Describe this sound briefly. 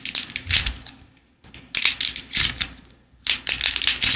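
Thin shell of dried clay being squeezed and crushed between the fingers: bursts of dense, dry crackling, one cluster after another with short pauses between.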